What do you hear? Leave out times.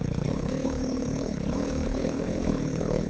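Dirt bike engine running loud under load, its pitch rising and falling again and again as the throttle is worked.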